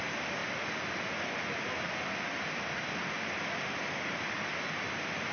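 Steady rush of fast-flowing muddy floodwater, an even noise that does not change.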